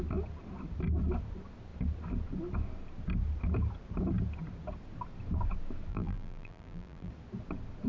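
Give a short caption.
Water lapping and slapping against the wooden hull of a small sailboat under way, in irregular knocks and swells.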